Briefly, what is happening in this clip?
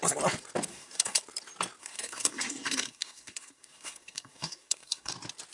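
Irregular metallic clicks, taps and scrapes of hand tools working at a minibike's roller drive chain to remove its master link.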